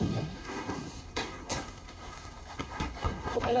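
Kitchen handling noises: a few sharp knocks and clacks of utensils and dishes, a pair about one and a half seconds in and a quick cluster about three seconds in.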